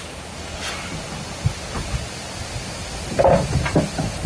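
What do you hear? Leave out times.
Handling noises from a person moving around a vehicle's bare floor and lying down on the ground beside it: a few light clicks and knocks.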